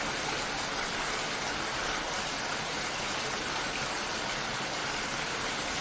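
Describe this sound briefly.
Steady rain falling, an even hiss.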